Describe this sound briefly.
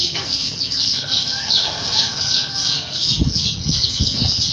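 Chickens in the background.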